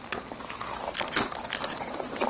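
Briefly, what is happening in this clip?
Close-miked biting and chewing of Krispy Kreme doughnuts, with many quick, irregular mouth clicks.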